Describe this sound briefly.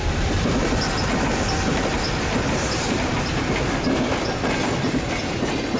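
Container freight train passing close by.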